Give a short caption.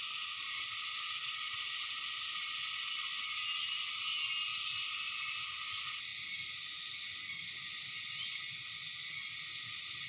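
Steady high-pitched chorus of insects, in several layered pitches.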